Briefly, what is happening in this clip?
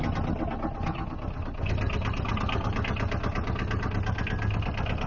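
Aixam Mega Multitruck's small Kubota two-cylinder diesel engine idling with a steady, even clatter.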